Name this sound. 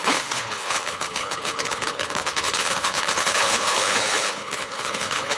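ATV engine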